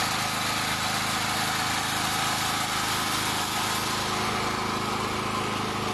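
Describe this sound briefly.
Loud, steady engine drone that holds one pitch.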